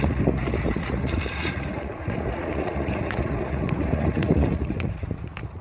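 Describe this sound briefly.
Wind buffeting the microphone: an uneven, gusting low rumble that rises and falls throughout.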